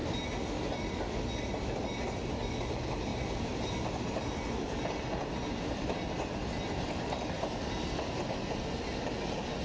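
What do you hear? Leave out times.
An EMD GP9 diesel locomotive passes hauling a freight train, its engine running.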